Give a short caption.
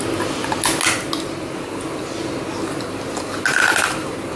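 Sharp cracks and crunches of baked clay as a tiny clay pot is bitten and chewed, with clay clinking against a glass plate.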